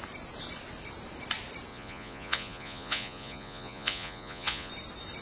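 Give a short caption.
Steady high-pitched insect chorus, a fast even pulsing trill.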